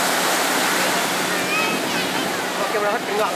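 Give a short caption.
Ocean surf breaking and washing in shallow water, a steady rushing wash.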